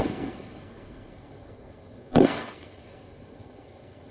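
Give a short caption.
Large 2.25-inch Dominator Mammoth Peony firework cake firing shot after shot.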